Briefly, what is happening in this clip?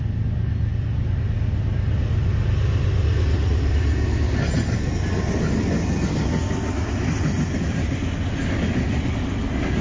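Norfolk Southern coal train approaching and passing.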